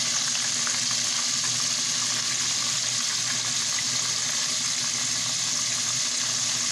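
Battered walleye strips deep-frying in a pot of hot oil: a steady, even sizzle of bubbling grease.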